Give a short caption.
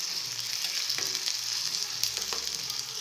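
Sliced onions and ginger-garlic paste sizzling in hot oil in a stainless steel pan, stirred with a spoon that now and then ticks and scrapes against the metal.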